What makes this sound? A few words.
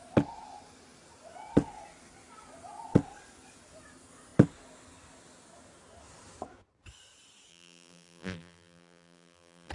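metal ball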